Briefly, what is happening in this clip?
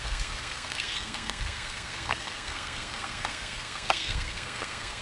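Steady rain hiss, with a few short, faint bird calls from blackbirds. Several low rumbles stand out as the loudest sounds.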